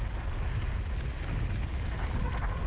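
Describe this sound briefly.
Mountain bike descending a dry dirt trail at speed: a steady low rumble of wind on the microphone over tyres crunching on dirt and gravel, with scattered clicks and rattles from the bike.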